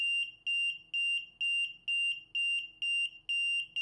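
Piezo alarm buzzer wired to a GSM alarm box's alarm output, beeping rapidly in one high tone at about four beeps a second: the box's input alarm has been triggered by shorting the input to ground.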